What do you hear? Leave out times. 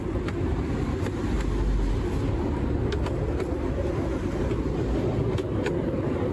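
Small ride-on miniature railway train getting under way and running along the track.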